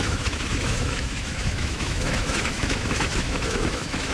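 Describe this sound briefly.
Mountain bike descending a wet, muddy downhill trail: steady wind rush and tyre noise with a low rumble, and rattles and knocks from the bike over the rough ground.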